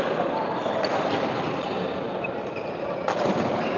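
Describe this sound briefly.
Badminton rally.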